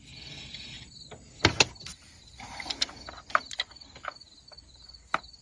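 Pliers working at the PCV valve on a Ford 2.7 EcoBoost engine: scattered sharp clicks and taps of the tool and hand on the fittings, the loudest about one and a half seconds in.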